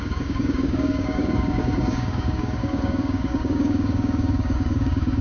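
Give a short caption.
Honda CRF250's single-cylinder engine running steadily as the bike rides along, heard from on the bike itself.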